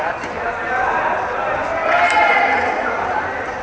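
Indistinct chatter of several voices echoing in a large indoor sports hall, growing louder about two seconds in, where one brief sharp click stands out.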